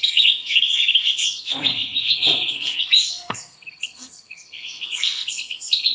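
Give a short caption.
Mixed songbirds in an aviary chirping and twittering in quick, busy bouts with short pauses between.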